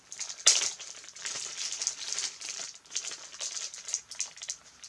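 Clear plastic bag crinkling and rustling as a wax melt is taken out of it, with a sharp crackle just under a second in.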